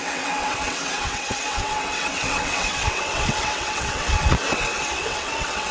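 Handheld Dustbuster vacuum running steadily with a high whine and a rush of suction, cleaning car floor carpet, with scattered low thumps.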